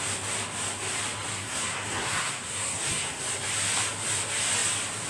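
Whiteboard eraser wiping marker writing off a whiteboard: a faint rubbing hiss that comes and goes in repeated strokes.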